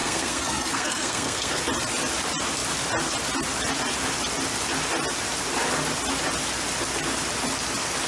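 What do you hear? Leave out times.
Steady rain falling on leafy shrubs and wet pavement: an even hiss dotted with many small drop ticks.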